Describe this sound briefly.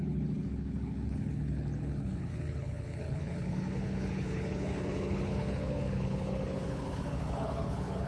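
Off-road vehicle engines running close by.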